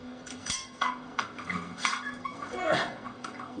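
Chrome-plated shower-rail wall bracket clicking and clinking as it is handled and pushed onto its wall fixing against the tiles: a string of sharp, irregular metallic clicks and knocks.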